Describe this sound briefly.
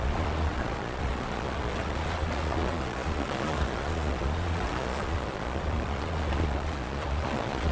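Calm sea waves washing steadily against shoreline rocks, with wind on the microphone adding an uneven low rumble.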